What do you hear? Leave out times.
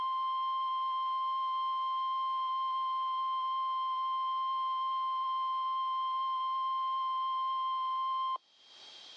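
NOAA Weather Radio warning alarm tone.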